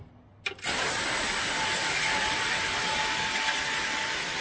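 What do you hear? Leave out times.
A ratchet clicking and metal tools clinking on bolts.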